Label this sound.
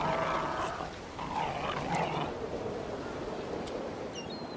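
jackal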